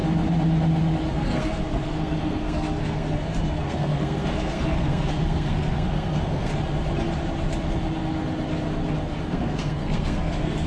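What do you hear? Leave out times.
Scania L94UB single-decker bus running under power, heard from the rear seats inside the cabin.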